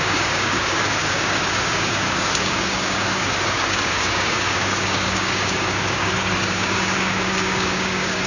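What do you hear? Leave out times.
Heavy rain falling steadily, with an engine droning low underneath.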